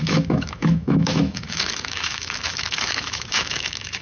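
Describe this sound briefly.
Hands squeezing, stretching and poking slime: dense runs of sticky crackles, pops and squelches.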